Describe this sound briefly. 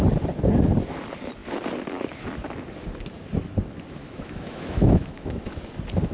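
Wind buffeting the microphone in uneven low gusts.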